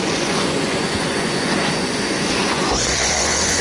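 Fried blue crab pieces sizzling in a reducing sauce in a stainless wok as they are tossed with silicone spatulas. About three seconds in, the sizzle grows louder for about a second.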